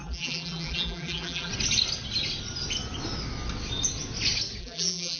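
A crowded cage of canaries chirping in quick, overlapping high calls, with wings fluttering as the birds move about the cage.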